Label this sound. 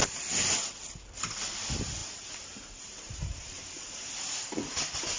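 grass rustling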